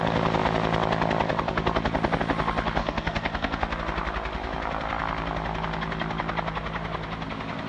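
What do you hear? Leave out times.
Helicopter rotor beating rapidly over a steady engine drone, as the helicopter lifts a tower piece on its long-line rigging.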